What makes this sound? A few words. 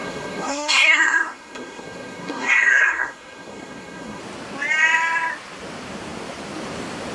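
cat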